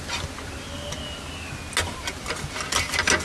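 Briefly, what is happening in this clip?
Side cutters snipping a plastic model-kit wing part free of its runners.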